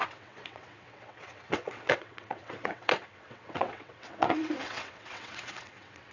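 Paper gift wrapping and a plastic bag being handled: irregular crinkling and crackling.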